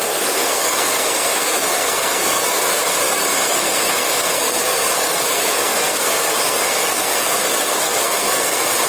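Gas brazing torch burning with a steady, even rushing noise while a fitting is brazed onto copper pipe.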